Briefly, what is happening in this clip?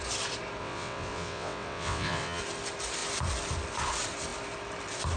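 Small handling sounds: scattered light taps and clicks of craft tools being moved on a cutting mat, and plastic wrap and a zip bag crinkling as a piece of gum paste is unwrapped.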